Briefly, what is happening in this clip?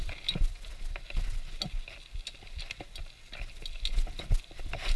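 Bicycle rattling and clattering over a bumpy dirt trail, heard from a chest-mounted GoPro: irregular knocks and clunks over a steady low rumble.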